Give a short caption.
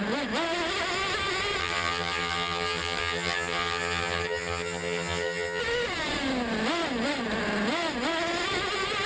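Two-stroke nitro engine of a Traxxas T-Maxx RC truck, heard close up from the onboard camera, revving up and down several times.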